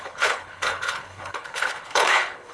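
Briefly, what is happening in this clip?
Hard plastic clicks and knocks from a Vortex Diatron toy disc blaster as its disc magazine is worked into place: a few separate clicks.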